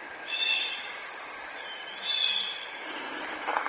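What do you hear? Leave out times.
Steady high-pitched drone of insects in summer foliage.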